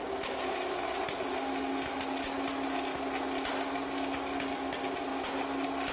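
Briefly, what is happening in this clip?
Ford Cosworth DFV 3.0-litre V8 of a historic Formula One car idling steadily at a fast idle, with scattered sharp crackles.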